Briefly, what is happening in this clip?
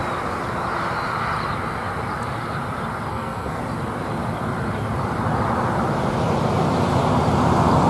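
PKP Intercity ED250 Pendolino electric high-speed train passing at a distance.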